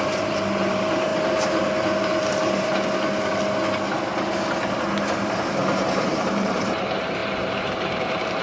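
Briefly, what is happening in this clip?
Lock forming machine running steadily, its motor and forming rollers working a galvanized sheet-metal strip into a seam.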